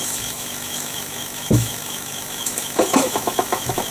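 A single dull thump a little under two seconds in, then a quick, irregular run of small clicks and taps close to the microphone near the end.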